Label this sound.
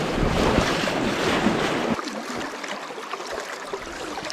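river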